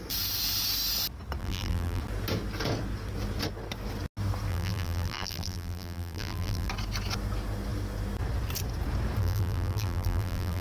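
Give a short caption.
Ingredients dropped into a steel pot of simmering meat broth, with splashes and knocks against the pot, over a steady low hum.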